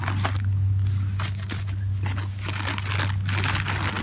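Clear plastic zip-top bag crinkling and rustling as it is handled, in irregular bursts of crackle. A steady low hum runs underneath.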